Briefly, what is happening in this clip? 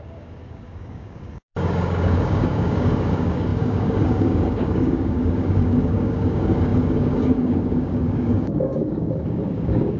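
Small diesel shunting locomotive running as it moves along the track with a brake van.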